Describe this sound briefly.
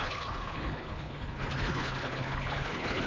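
Electric dirt bike riding along a gravel forest track: wind rushing over the microphone and tyre noise, with a faint steady motor whine.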